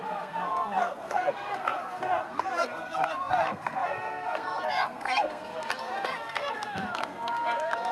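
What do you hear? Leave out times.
Many overlapping voices of a small outdoor crowd of football spectators talking and calling out.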